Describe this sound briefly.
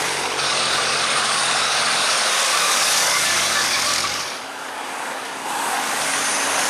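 Tractors driving past one after another, their diesel engines running steadily under a hiss of tyres on wet tarmac.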